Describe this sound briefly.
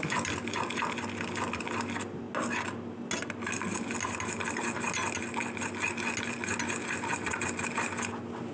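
Stirring and scraping in a metal ladle of melted sugar mixed with baking soda for dalgona candy.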